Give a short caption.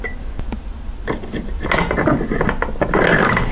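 Hand work on the metal and wooden parts of an old rusty coffee grinder: scattered metallic clinks and knocks.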